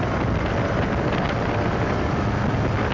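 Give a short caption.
Tuned KTM X-Bow at speed, with heavy wind rushing over the open cockpit and onto the microphone, and its turbocharged 2.0-litre TFSI four-cylinder running under the wind.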